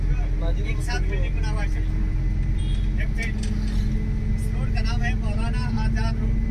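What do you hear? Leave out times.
Engine and road rumble heard from inside a moving vehicle: a loud, steady low rumble with an engine hum, and people talking now and then.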